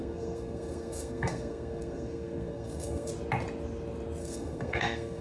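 A few soft clicks of a kitchen knife cutting garlic and chili held in the hand, the pieces dropping into a blender jar. A steady low hum runs under them.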